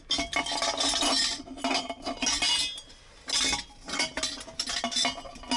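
Small metal tableware pieces clinking and clattering against each other and against a round metal pot as a hand rummages through them and lifts pieces out. The pot rings on after the knocks.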